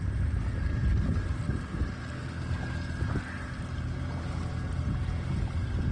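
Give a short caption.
Wind buffeting the microphone: an uneven low rumble that rises and falls in gusts, with a faint steady high whine above it and a few light knocks.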